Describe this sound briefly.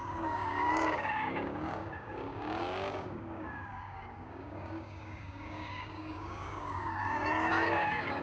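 Muscle cars doing donuts: engines rev up and down over and over, with tires screeching as they break loose on the asphalt. Crowd voices are mixed in.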